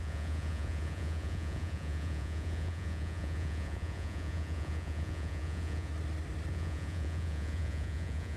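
Cessna 172's piston engine and propeller droning steadily in level flight, heard from inside the cabin as a loud, even low hum.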